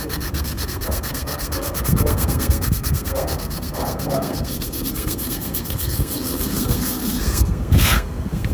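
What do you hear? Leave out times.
Colourless blender pencil rubbing over layered colour pencil on paper in quick, short scratchy strokes, blending the blues together.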